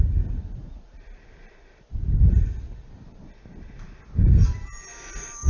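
A man's heavy exhales puffing into a headset microphone, three times about two seconds apart, with faint breathing between them, as he works through the last repetitions of a dumbbell exercise.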